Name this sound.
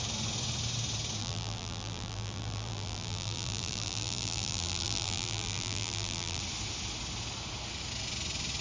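cicada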